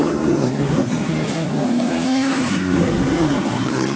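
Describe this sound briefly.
Supermoto racing motorcycle engines revving up through the gears and dropping in pitch as the riders shift and brake for corners. Several bikes pass one after another, sometimes overlapping.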